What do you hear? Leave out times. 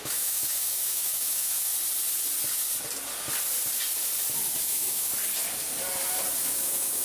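Automated cactus-cutting planting machine running.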